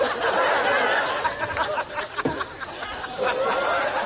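Studio audience laughing, a loud swell of many voices that eases off about halfway through and rises again near the end.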